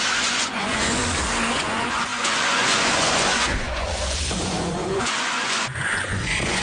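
Car engine revving over tyre noise.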